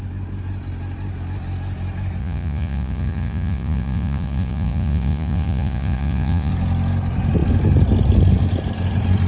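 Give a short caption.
Honda CB400 Super Four Spec II's inline-four engine idling steadily.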